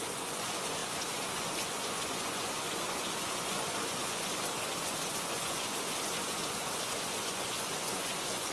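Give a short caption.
Steady rain falling on the woodland floor, an even patter with no other events, picked up by a trail camera's built-in microphone.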